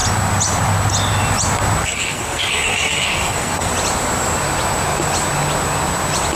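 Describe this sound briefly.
Birds chirping and calling: many short, high chirps scattered throughout.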